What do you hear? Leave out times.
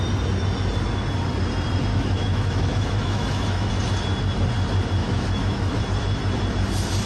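Diesel locomotive drawing a passenger train slowly into the platform.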